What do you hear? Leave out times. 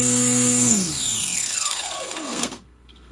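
Tenshock brushless motor with Reisenauer planetary gearbox spinning 13x8 carbon folding propellers at full throttle on a 3-cell LiPo, a steady high-pitched whine under a load of about 31 amps.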